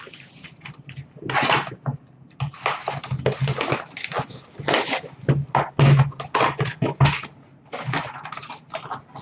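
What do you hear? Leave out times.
Hockey card packs being torn open and their wrappers crinkled, with cards shuffled and packs handled: a busy run of short rustles and clicks.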